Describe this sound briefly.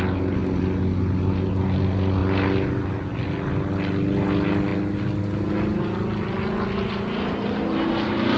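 A Yak-52's nine-cylinder M-14P radial engine and propeller, running throughout an aerobatic display.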